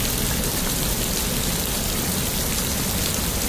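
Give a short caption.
Heavy rain falling steadily on jungle tree leaves: a dense, even hiss with many separate drops ticking on the foliage.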